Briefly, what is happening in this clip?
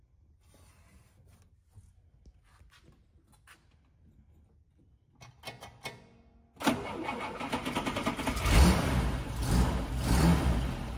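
A 1951 Mercedes-Benz 220's inline six-cylinder engine starting from cold.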